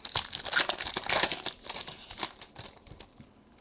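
Foil wrapper of a Topps Strata trading-card pack being torn open and crinkled: a dense crackle of small clicks that dies away after about two and a half seconds.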